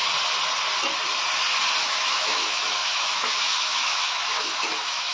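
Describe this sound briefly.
Chopped tomatoes sizzling loudly in hot oil in a kadai: a steady, dense hiss that starts suddenly as they hit the oil and eases off only slightly. A few soft knocks of the spatula come through as they are stirred.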